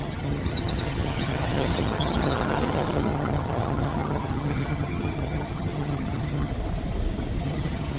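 Steady rumbling road and wind noise from riding an e-bike through traffic, with the wind buffeting the handlebar-mounted phone's microphone.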